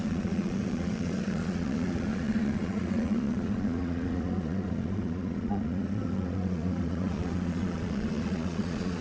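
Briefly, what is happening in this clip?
Volvo EC700 excavator's diesel engine running steadily under working load, heard from inside the cab while the machine digs, swings and dumps.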